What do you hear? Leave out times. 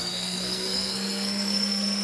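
Haas ST-15Y CNC lathe running.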